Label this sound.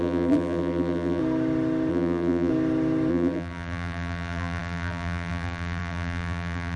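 ship horn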